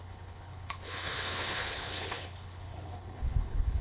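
A drag on a vape: a click about a second in, then about a second and a half of steady airy hiss as the dripper's coil fires and air is drawn through it, ending with another click. Near the end, low puffs of breath hit the microphone as the vapour is exhaled.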